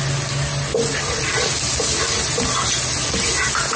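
Chopped onion and garlic with achiote frying and sizzling in oil in a pot, stirred with a plastic spoon that scrapes along the bottom. A sharp knock about a second in.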